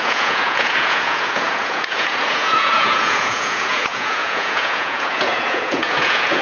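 Ice hockey play on an indoor rink: a steady scraping hiss of skate blades on ice, with sharp clacks of sticks and puck now and then and faint shouts in the rink.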